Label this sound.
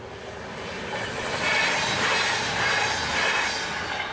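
train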